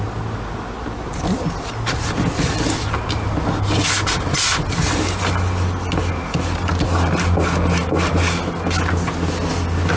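Hands pressing and smoothing a freshly glued sheet of paper onto card: soft paper rubbing and rustling, with a louder rustle about four seconds in and a few light taps, over a steady low hum.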